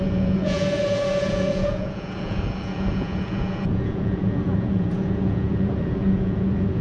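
Melbourne Metro electric suburban train braking to a stand at a platform: a steady electrical hum with a pitched tone from its running gear, and a short loud hiss about half a second in. From about three and a half seconds in it stands still with a steady hum and a couple of small clicks.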